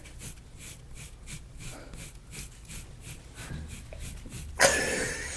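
Gua sha tool scraping over oiled skin on a back in short, quick strokes, about four a second. About four and a half seconds in, a loud breathy burst lasting about a second.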